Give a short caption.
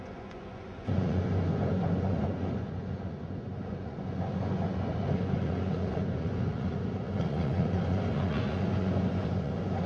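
Heavy demolition machinery's diesel engine running steadily.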